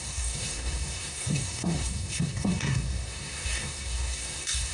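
Chicken liver and chopped garlic sizzling in a hot frying pan while a spatula stirs them, with a few short scrapes and taps against the pan.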